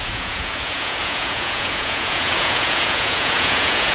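Heavy monsoon rain pouring down onto a flooded river, a dense, steady hiss that grows steadily louder as the downpour strengthens.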